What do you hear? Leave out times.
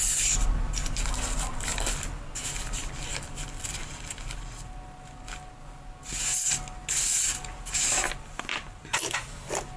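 Rustling of fabric flower petals as they are handled and pressed onto a foam form, in several short bursts.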